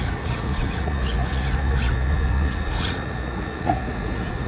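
Low steady rumble of the boat's engine idling with wind and water noise, and a few faint irregular clicks from the spinning reel and rod as a hooked fish is fought, one a little sharper about two and a half seconds in.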